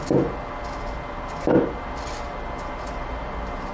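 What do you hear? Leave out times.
Three sharp knocks, the last one doubled, from a small hobby-servo robot arm with a wooden boom as it jerks between positions, with short faint servo buzzes in between.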